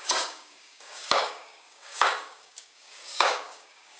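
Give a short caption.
Kitchen knife chopping through raw pumpkin and striking a plastic cutting board.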